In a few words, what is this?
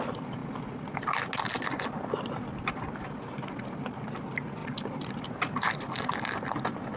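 food crunching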